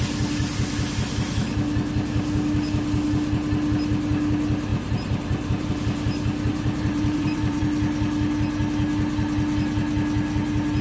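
Anyang air power hammer running at idle, its motor and compressor making a fast, even pulse with a steady hum beneath.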